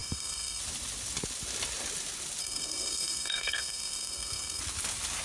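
Limpets in their shells sizzling on a charcoal grill, the oil and juices inside the shells boiling, which shows they are done; a faint, steady sizzle with one sharp click about three seconds in.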